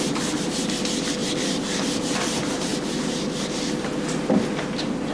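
A hand-held eraser wiping marker off a whiteboard in quick back-and-forth strokes. The strokes die away about three seconds in, and a single short knock follows about a second later.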